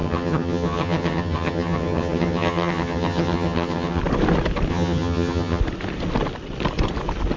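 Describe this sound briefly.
Mountain bike descending a downhill trail: wind buffeting the microphone over a steady rush of tyres on dirt, with frequent knocks and rattles from rough ground.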